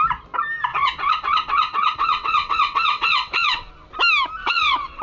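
Herring gull calling: a rapid run of short yelping notes, about five a second, then three longer cries that leap up in pitch and slide down near the end.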